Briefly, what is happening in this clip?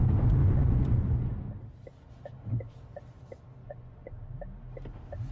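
Inside the cabin of a Deepal S07 electric SUV.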